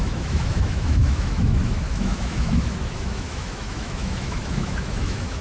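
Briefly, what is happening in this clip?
Steady rain with thunder rumbling.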